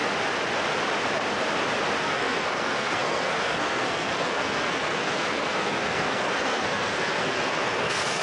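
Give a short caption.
Niagara Falls.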